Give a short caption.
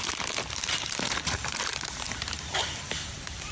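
Plastic snack-bag packaging being handled, crinkling and crackling in irregular bursts, over a steady low hum and faint voices.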